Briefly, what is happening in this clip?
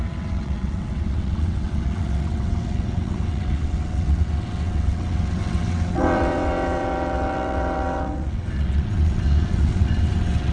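Union Pacific diesel locomotives hauling a freight train past with a steady low engine rumble.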